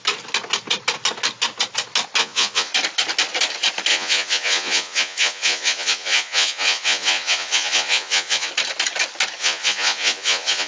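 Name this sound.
hoe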